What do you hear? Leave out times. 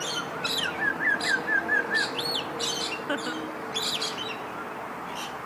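Birds chirping: scattered short high chirps.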